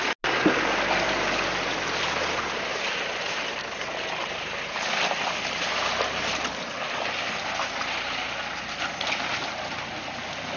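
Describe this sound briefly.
Land Rover Discovery engine running as it drives through deep, water-filled muddy ruts, with water splashing loudly.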